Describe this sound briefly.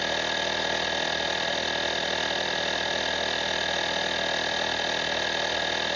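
AstroAI 12V portable tire inflator's electric compressor running steadily under load, pumping a car tire up toward its 36 PSI automatic cut-off.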